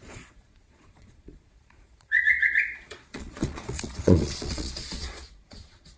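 A brief high, stepped whistle-like call about two seconds in. Then a Deutsch Drahthaar puppy's paws scamper and thump on a hardwood floor as it runs and retrieves a rope toy.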